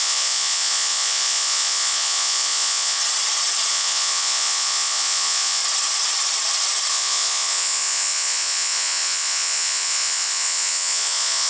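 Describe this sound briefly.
Steady loud hiss of compressed air jetting from a nozzle and venturi into a small fan.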